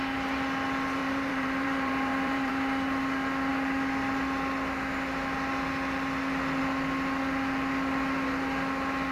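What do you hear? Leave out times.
Passenger ferry's engines and machinery droning as a steady, unbroken hum with one constant low tone.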